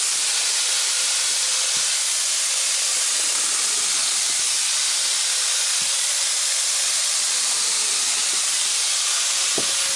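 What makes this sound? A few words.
angle grinder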